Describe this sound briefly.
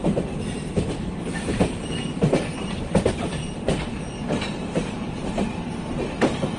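Train wheels running over rail joints and points.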